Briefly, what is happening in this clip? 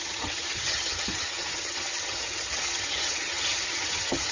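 Chopped onion, tomato and green onion sizzling in oil in a frying pan, a steady hiss, while a wooden spatula stirs them, giving scattered, irregular taps and scrapes against the pan.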